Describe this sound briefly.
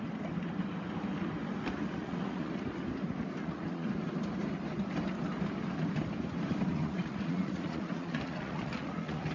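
Steady rumble of a ride-on miniature railway train's cars rolling along the track, with scattered light clicks from the wheels on the rails.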